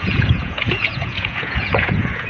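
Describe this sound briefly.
Lake water lapping and splashing, with scattered sharp taps and clicks throughout.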